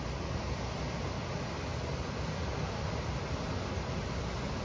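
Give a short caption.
Water gushing from a fire hydrant that has been sheared off by a vehicle: a tall column spraying up and raining down onto the street, heard as a loud, steady rush.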